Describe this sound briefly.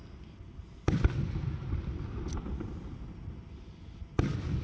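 Aerial fireworks shells bursting at a distance.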